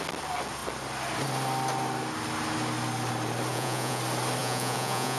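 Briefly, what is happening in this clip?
Race car engine heard from inside the stripped cockpit under sustained throttle, its note climbing slowly for a long stretch.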